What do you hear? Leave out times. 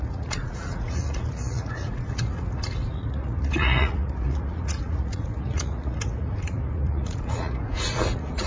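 Close-up eating sounds of a man eating noodles with shredded pork and green peppers: chewing, broken by several short, loud slurps as he sucks up mouthfuls of noodles.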